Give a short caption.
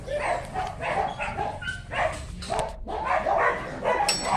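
Several dogs barking and yipping over one another, almost without pause.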